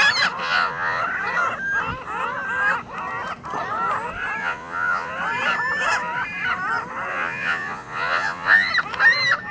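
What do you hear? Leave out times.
A flock of ring-billed gulls calling over one another.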